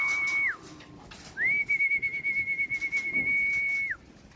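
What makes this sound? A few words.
whistle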